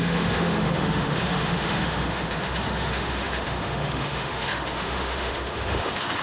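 Wood pellets pouring from a plastic bag into a folding metal camp stove: a steady hissing rattle of many small pellets landing on the grate and on each other. A steady low hum runs underneath and stops near the end.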